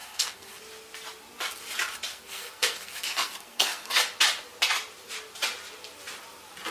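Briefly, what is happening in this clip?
Steel bricklaying trowel scraping and tapping mortar on a hand-held brick: a quick, uneven run of short scrapes and clinks.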